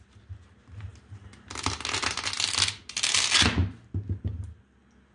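Resin support lattice crackling and snapping as it is peeled by hand off a clear resin 3D print, in two dense bursts of about a second each, followed by a few soft knocks.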